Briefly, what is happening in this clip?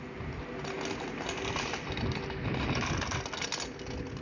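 Steady mechanical hum and noise of an electric train standing at the platform, with many short clicks and knocks from footsteps and the phone being handled as the person filming walks.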